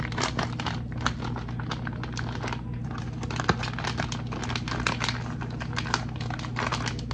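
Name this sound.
plastic packaging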